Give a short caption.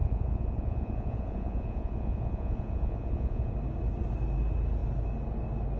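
Wind and road noise inside the cab of a 2021 Ram 1500 TRX at speed, with a steady high-pitched whistle over it. This is the common Ram cab wind whistle, which keeps going with the A-pillar, windshield and mirror seams taped over.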